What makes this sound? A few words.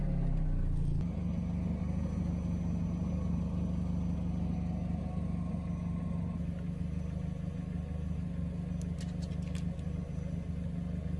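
car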